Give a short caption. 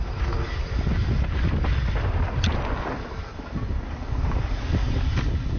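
Mountain bike descending a dry dirt trail.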